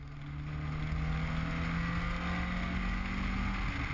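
Honda Civic Si (EM1) running at road speed, its engine a steady low note under loud tyre and wind noise picked up by a camera mounted beside the front wheel. The sound swells over the first second, then holds.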